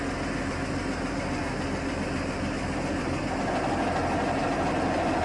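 Heavy engine running steadily at idle, a low hum with a higher tone that grows stronger about three and a half seconds in.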